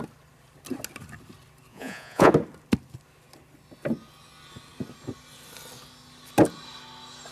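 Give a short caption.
Short lengths of freshly cut willow log being handled and stacked, making an irregular series of hollow wooden knocks and thuds as log strikes log.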